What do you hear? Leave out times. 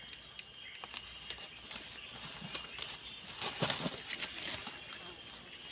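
Steady high-pitched drone of forest insects, with scattered rustles and knocks as a backpack is rummaged and durians are pulled out of it.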